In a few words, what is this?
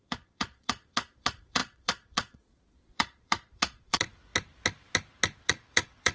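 wood chopping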